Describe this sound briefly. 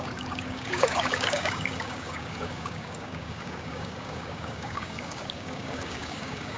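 Water lapping at shoreline rocks.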